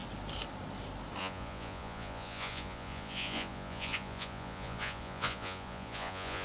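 Scattered small clicks and rustles of stitching thread being handled and drawn taut between the fingers, with a brief louder rustle a little under two and a half seconds in.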